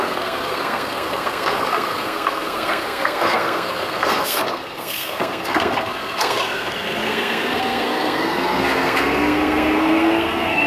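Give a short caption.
Garbage truck at work.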